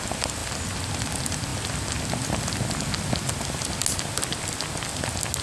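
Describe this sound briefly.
Wood campfire crackling, with a few sharp pops.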